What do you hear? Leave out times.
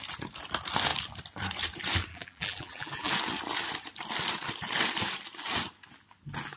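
Paper and clear plastic packaging crinkling and rustling as a parcel is torn open by hand and the plastic bag inside is pulled out. The crinkling comes in repeated bursts.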